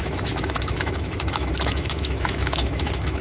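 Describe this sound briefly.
Thick golibaje batter of curd and maida being beaten by hand in a steel bowl, to work air into it: many quick, irregular slaps and clicks over a steady low hum.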